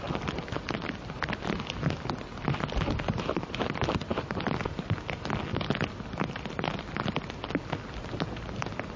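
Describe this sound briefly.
Snow being brushed and knocked off a snow-covered pickup truck: an irregular crackling patter of falling and scraped snow, with footsteps crunching in deep snow.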